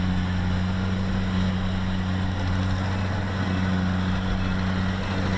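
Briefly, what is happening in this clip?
Kubota DC-70 Plus combine harvester running steadily while cutting and threshing rice. Its diesel engine gives a constant, unchanging low note under the wider noise of the working machine.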